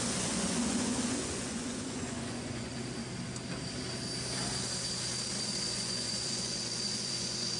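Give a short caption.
Case IH 2366 combine harvester running steadily at work, a constant engine drone under a loud high hiss and thin whine.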